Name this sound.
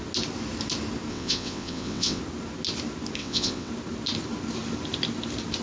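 clicks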